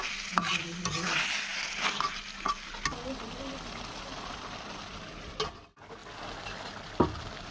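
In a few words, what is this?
frying food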